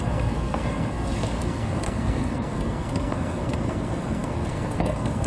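Small metal latch parts being handled by hand: a sharp click right at the start, another about two seconds in, and a few faint ticks as the cam blade and screw are fitted onto the back of a compartment-door thumb latch. A steady low background rumble runs underneath.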